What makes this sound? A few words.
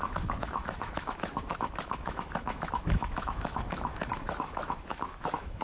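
horse hooves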